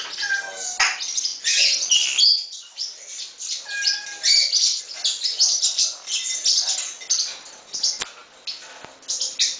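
Pet parrots chirping in quick, high calls, with a few sharp clicks mixed in.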